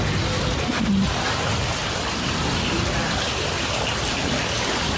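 Steady hissing outdoor background noise, with a brief voice sound about a second in.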